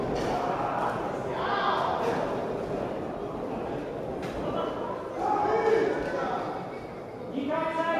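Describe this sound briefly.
Voices calling out in a large, echoing sports hall during an amateur boxing bout, with a few sharp thuds.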